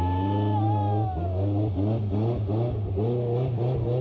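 Off-road 4x4's engine revving hard as it pushes through deep muddy water and climbs out onto the bank, the revs surging up and down repeatedly in the second half. A steady low engine hum runs underneath.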